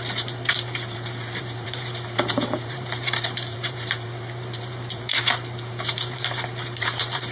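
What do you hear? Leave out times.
Plastic blister pack of a CR2032 coin cell being pried and twisted open by hand: irregular crackles and sharp clicks of the plastic.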